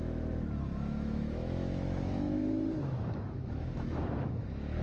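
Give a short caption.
Polaris four-wheeler's engine running hard through deep snow, its revs dropping and climbing again several times as the rider works the throttle.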